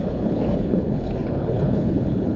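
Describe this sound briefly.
Wind rumbling on the microphone over the wash of surf on the beach.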